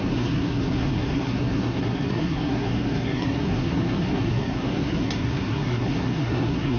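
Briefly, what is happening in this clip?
Cabin noise inside a taxiing Boeing 777-300ER: its GE90 turbofan engines running at taxi power with the airframe rolling, a steady low-pitched noise that holds an even level throughout.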